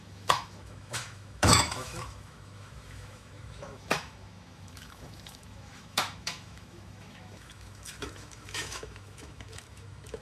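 Kitchen handling sounds: a series of sharp, wet slaps and knocks as raw chicken thighs are handled and laid down on a plastic cutting board and in a tray. The loudest comes about one and a half seconds in. A low steady hum runs underneath.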